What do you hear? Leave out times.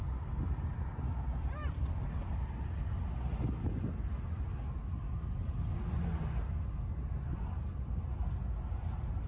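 Steady low rumble of a car driving at road speed, heard from inside the cabin: tyre, road and engine noise.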